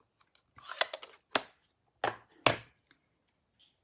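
Card stock and stamping tools handled on a craft desk: a short paper rustle, then four sharp clicks and taps, the last one with a dull knock on the tabletop.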